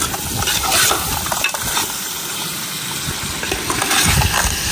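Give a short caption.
Chunks of meat and onion frying in a metal pot with a steady sizzle, stirred with a metal spoon that scrapes and clinks irregularly against the pot.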